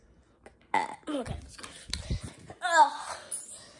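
A girl's voice making wordless sounds: a drawn-out, deep vocal sound with falling pitch starting about a second in, then a short pitched vocal sound near the three-second mark.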